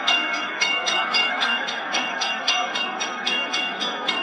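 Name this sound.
crossing bell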